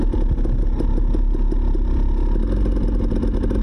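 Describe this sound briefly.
Dirt bike engine running as the bike is ridden slowly, its pitch rising and falling with the throttle several times.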